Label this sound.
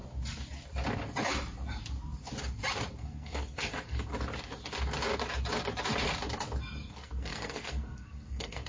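door panel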